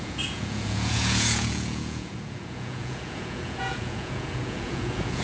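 Engine hum and road noise inside a moving vehicle's cabin, with brief horn toots just after the start and about four seconds in, and a louder rush that swells and fades between one and two seconds in.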